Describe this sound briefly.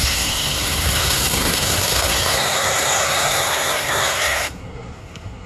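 JPOWTECH 4-inch, 21-volt cordless mini chainsaw running while cutting brush.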